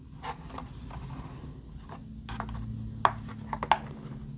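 A packaged diecast toy car being handled: its plastic blister and cardboard backing card rub and rustle, with a few sharp little clicks, over a faint steady low hum.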